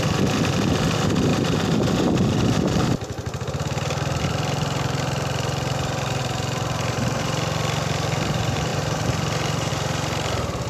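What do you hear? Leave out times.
A small engine running steadily.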